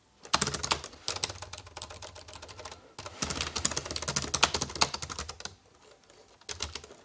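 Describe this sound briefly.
Typing on the keyboard of an AlphaSmart Neo2 portable word processor: quick runs of key clicks broken by brief pauses.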